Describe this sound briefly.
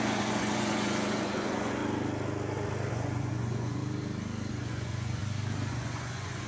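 Snowblower's gasoline engine running steadily under load while it chews through deep snow and throws it from the chute.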